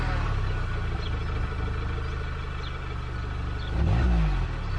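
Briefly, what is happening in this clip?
Volkswagen Scirocco engine on its stock exhaust, heard at the twin tailpipes: it idles steadily.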